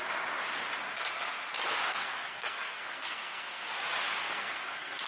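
Ice hockey skates scraping and carving on the rink ice during open play, a steady hiss with a few sharp knocks of sticks and puck, about a second in and again near the middle.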